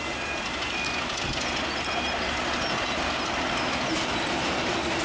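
Double-headed Class 37 diesel-electric locomotives, with English Electric V12 engines, approaching with a passenger train over pointwork, their running noise growing steadily louder.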